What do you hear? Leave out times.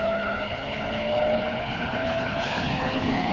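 Keio 9000 series electric train's Hitachi IGBT VVVF inverter and traction motors whining as it accelerates.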